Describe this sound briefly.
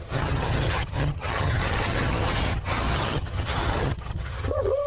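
Rushing white water of a river rapid close around a raft's bow, with heavy wind buffeting on the microphone as a deep rumble.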